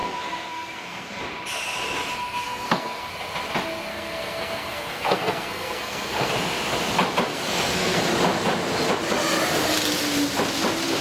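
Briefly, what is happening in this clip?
Kintetsu electric trains pulling into the station: wheels clicking over rail joints, with a motor whine that falls slowly in pitch as they brake. Both the 9000 series two-car local and the 22600 series Ace limited express are moving in on adjacent tracks.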